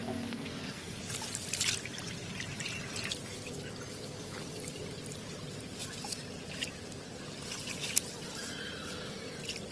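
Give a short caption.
Shallow muddy water trickling and splashing, with scattered short clicks and rustles from hands working in the mud and grass.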